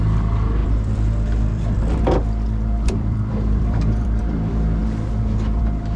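Boat motor running steadily at slow trolling speed, a low even drone, with two short clicks near the middle.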